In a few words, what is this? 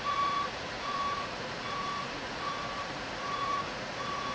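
reversing alarm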